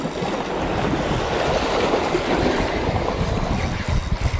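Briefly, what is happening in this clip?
Wind buffeting the microphone in gusts, over small waves washing and splashing against the rocks.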